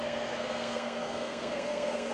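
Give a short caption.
Jet engines at taxi power: the steady rush and thin whine of a large business jet's twin rear-mounted turbofans.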